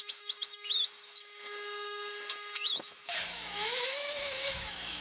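Small air die grinder with a Roloc sanding disc working a sheet-metal panel. Its high whine wavers up and down in pitch as the disc is pressed on, then steadies, and it gets loud with a rush of air and grinding from a little past three seconds to nearly five.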